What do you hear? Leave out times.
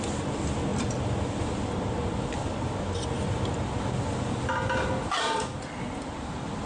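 Inside an NS ICMm (Koploper) electric multiple unit running at speed: a steady rumble of wheels and running gear, with small clinks and rattles from the carriage interior.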